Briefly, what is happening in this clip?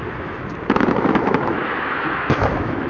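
Aerial fireworks shells bursting one after another.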